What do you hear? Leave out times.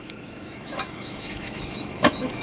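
Scattered metallic clinks and knocks of metal roof hooks being handled and fitted against roof tiles and a wooden batten.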